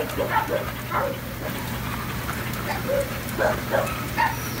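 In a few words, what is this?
dog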